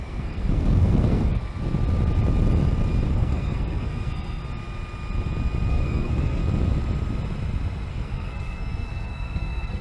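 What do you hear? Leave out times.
Energica Eva Ribelle RS electric motorcycle riding along.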